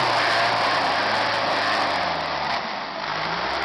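Troller 4x4's engine revving under load as it crawls over a rutted dirt obstacle; the pitch drops and picks up again about two seconds in.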